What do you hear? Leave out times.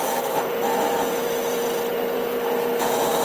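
Milling machine face-milling the top of a cast-iron lathe tailstock: a steady spindle hum with the hiss of the cutter working the iron.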